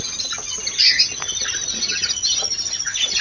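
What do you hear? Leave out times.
Canaries singing.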